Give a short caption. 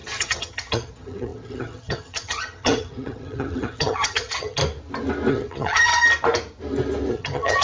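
Keyway broach being pushed through a pulley bore on a hand arbor press with a ratchet handle: irregular metallic clicks and clinks as the handle ratchets and the broach teeth cut.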